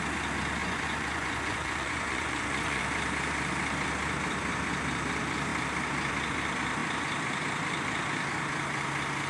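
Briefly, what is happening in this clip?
JCB backhoe loader's diesel engine running steadily while the machine works broken road asphalt.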